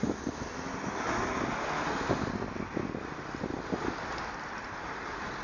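Wind buffeting the microphone in irregular low gusts over a steady hiss of road and traffic noise from cars on a city street.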